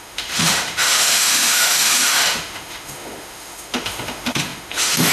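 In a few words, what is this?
electric screwdriver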